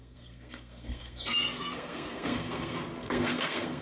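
Oven door opening and a metal baking pan going in: a ringing metallic scrape about one and a half seconds in, then clanks of metal on metal, the loudest a little past three seconds in.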